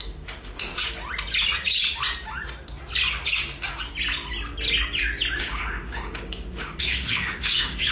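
Budgerigars chattering: fast runs of short squawks and chirps, starting about half a second in and going on with only brief pauses.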